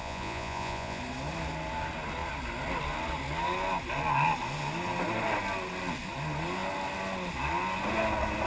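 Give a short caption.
Jet ski engine running at speed, its pitch rising and falling over and over, over rushing water and wind noise.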